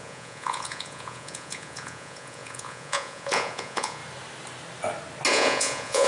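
Light clinks of an enamel kettle against a plastic tea strainer over a glass, then the enamel kettle set back down on a gas stove's metal pan support with a clatter and a sharp clank near the end.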